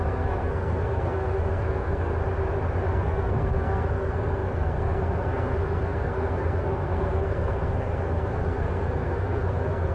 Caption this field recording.
recorded on night ferry trelleborg - travemuende, august 10 to 11, 2008.